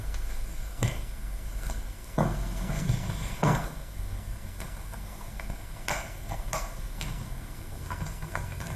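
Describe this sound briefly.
Light handling clicks and knocks of a hard plastic vacuum brush-head housing and small tools on a wooden table, as the head is turned over during reassembly. There are about ten sharp taps at irregular intervals.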